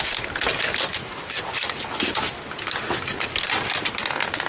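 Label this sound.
knocking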